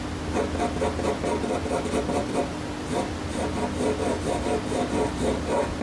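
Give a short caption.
Pencil hatching on paper.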